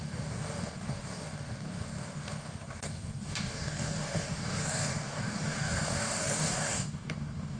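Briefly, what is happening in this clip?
Housmile electric pressure cooker hissing steadily as steam escapes from its lid valve while it heats, the sign that it is almost at pressure.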